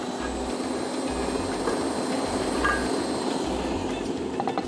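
Electric stand mixer running steadily, whisking egg whites, with a few light taps of a spoon against a bowl.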